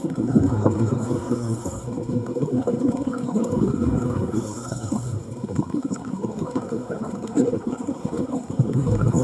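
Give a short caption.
Scuba diver breathing through a regulator underwater: a short hiss on each inhale.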